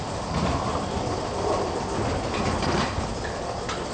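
Ghost train ride car rolling along its track: a steady low rumble with occasional clattering knocks, the loudest about three seconds in.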